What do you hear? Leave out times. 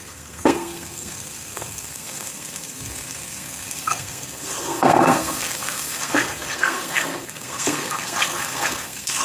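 A spatula scrapes and stirs a thick masala gravy around a nonstick kadhai in repeated strokes, with a soft sizzle from the simmering paste.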